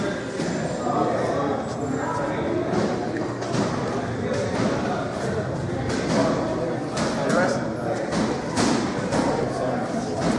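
Busy gym ambience: several people talking at once in the background, with frequent sharp thuds and knocks scattered throughout, more of them in the second half.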